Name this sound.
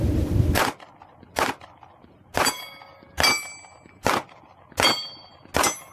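pistol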